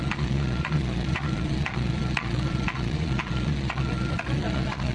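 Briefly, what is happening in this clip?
Komatsu PC45 mini excavator's diesel engine running steadily.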